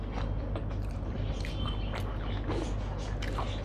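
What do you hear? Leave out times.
Close-up chewing of a mouthful of rice, with wet mouth clicks and crunches scattered irregularly, and fingers mixing rice on a plate. A low steady hum runs underneath.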